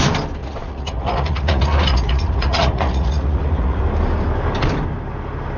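Heavy tow chains clinking and clattering against each other and the metal compartment as they are hung up in a tow truck's side box, in a run of sharp clanks with one more near the end. Under them, the wrecker's diesel engine runs with a steady low rumble.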